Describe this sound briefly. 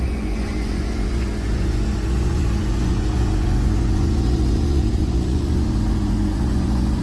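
A 2003 Honda CBR600RR's inline-four engine idles steadily through an aftermarket Akrapovic exhaust.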